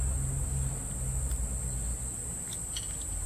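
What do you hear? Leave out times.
Steady high-pitched drone of insects.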